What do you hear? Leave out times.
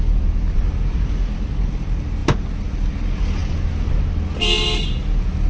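Car engine and road rumble from a car driving slowly.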